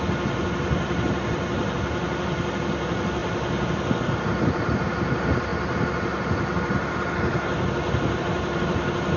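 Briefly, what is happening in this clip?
Kubota DC-105X rice combine harvester running steadily while unloading: its diesel engine and unloading auger driving threshed rice grain out of the spout into a truck bed.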